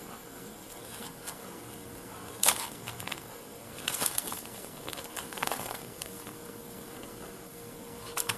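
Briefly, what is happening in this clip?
Kittens scuffling in a wooden tray of cat litter on newspaper: scattered scratching, rustling and paper crinkling.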